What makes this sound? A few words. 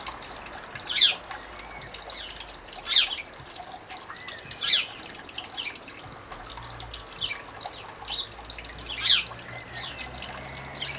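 sparrow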